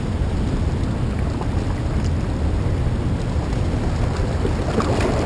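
Steady rush of river current flowing past rocks, with wind rumbling on the microphone.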